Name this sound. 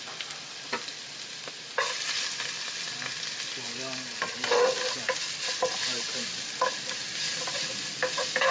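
frying pan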